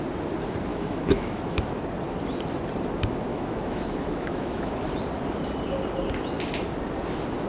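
Outdoor insect ambience: a steady high hum with a short rising chirp repeating about every second and a bit. A few faint knocks stand out, the loudest about a second in and another about three seconds in.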